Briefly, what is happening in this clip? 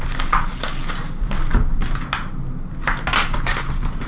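A sealed box of trading cards being opened by hand: plastic wrap crinkling and tearing, and cardboard and packs rustling, in irregular spurts.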